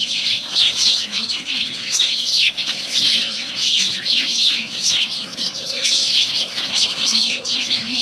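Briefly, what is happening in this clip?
Many small birds chirping densely and continuously, with quick high chirps overlapping throughout and fainter lower notes beneath.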